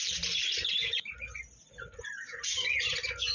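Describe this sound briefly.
A flock of budgerigars chattering and warbling continuously, with wings fluttering now and then.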